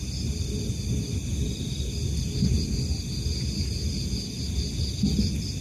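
Night insects chirping steadily in a high, pulsing chorus over a low rumble, with two faint thumps, one about halfway in and one near the end.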